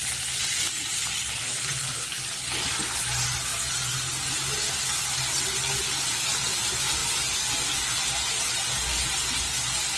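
Chopped onions sizzling as they drop into hot oil with cumin seeds in a frying pan; the sizzle starts suddenly and then runs steadily.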